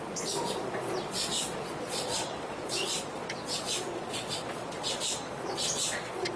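A flock of saffron finches chirping while feeding on the ground: many short, high chirps, a few each second, some overlapping.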